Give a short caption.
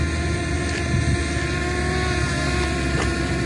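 Wind buffeting the microphone in a steady low rumble, with the even hum of a hovering SJRC F5S Pro Plus mini drone's propellers.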